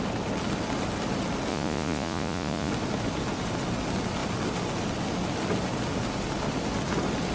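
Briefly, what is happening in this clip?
Steady rain falling on a car, heard from inside the cabin: an even, unbroken patter with a few faint drop ticks.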